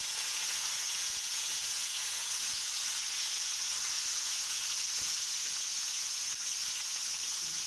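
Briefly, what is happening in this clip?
Rohu fish pieces sizzling loudly as they fry in hot oil in a wok.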